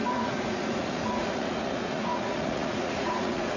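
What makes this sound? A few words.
laser therapy device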